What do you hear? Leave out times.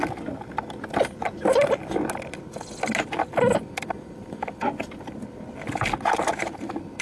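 Hands handling the loop's clear plastic tubing and metal fittings: irregular clicks, rubbing and rustling in two spells, as tubes are pulled off and refitted.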